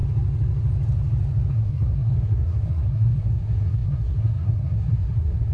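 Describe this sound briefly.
Engines of a 47 m Heesen motor yacht idling while she is moored stern-to, a loud, steady deep rumble that does not change.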